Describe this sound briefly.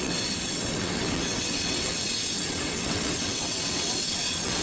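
Freight cars of a manifest train (covered hoppers and tank cars) rolling past: a steady, loud rumble of steel wheels on the rails.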